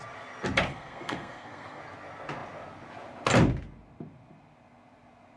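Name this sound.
thump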